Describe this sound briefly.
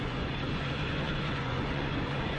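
Dirt bike engine revving up and down again and again as the throttle is worked.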